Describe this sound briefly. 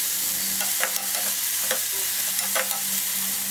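Sliced onion, tomato, lentils and dried red chillies sizzling in oil in a steel pan as they are sautéed. A metal spoon stirs them with frequent irregular clicks and scrapes against the pan.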